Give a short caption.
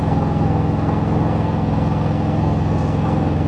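2017 Harley-Davidson Road Glide Special's Milwaukee-Eight V-twin running at a steady cruise.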